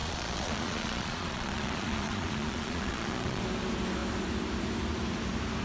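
Steady hiss of rain falling on wet pavement. About a second in, a steady low mechanical hum like a running engine or motor joins it.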